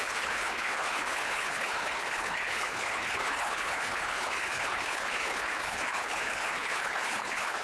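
Audience applauding steadily with dense clapping, tapering slightly near the end.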